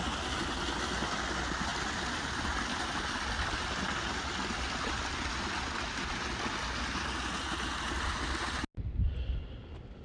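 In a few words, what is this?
trickling water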